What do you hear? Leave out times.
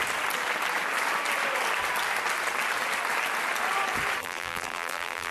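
Concert audience applauding steadily, with a few voices calling out among the clapping.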